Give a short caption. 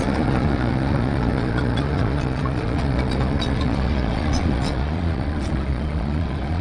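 Diesel engine of heavy earthmoving machinery running steadily.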